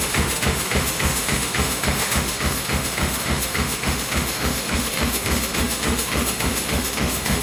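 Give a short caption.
CNC sheet-feed press line stamping 83 mm tin can ends at high speed, a fast, even beat of press strokes over the steady running of the line and its curling machine.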